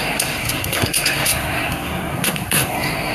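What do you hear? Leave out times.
Bangles clinking in quick, irregular light clicks as hands press and smooth a stack of floured dough rounds on a stone counter.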